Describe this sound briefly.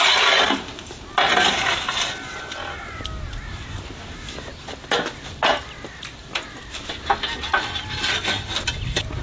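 Chickens clucking in a farmyard, with small birds chirping.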